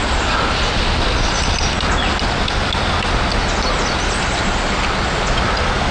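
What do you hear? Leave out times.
Steady outdoor river ambience: flowing water with a low wind rumble on the microphone.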